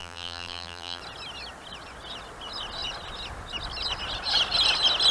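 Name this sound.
birds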